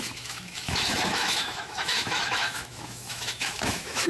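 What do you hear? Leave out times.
Irregular thumps of two people jumping and landing on a trampoline mat as they scuffle, a few sharp knocks standing out among the rustle of movement.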